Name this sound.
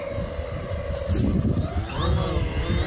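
drone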